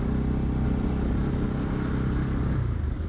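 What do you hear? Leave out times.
A vehicle engine running while on the move.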